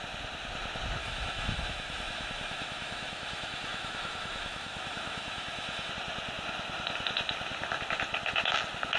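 Steady hiss from a Magenta Bat 4 heterodyne bat detector. About seven seconds in, a bat's echolocation calls come through it as a rapid run of clicks that grows louder toward the end: soprano pipistrelles passing.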